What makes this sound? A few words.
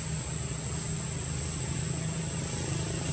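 vehicle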